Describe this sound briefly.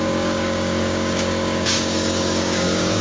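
Semi-automatic thermocol plate making machine running with a steady, loud hum.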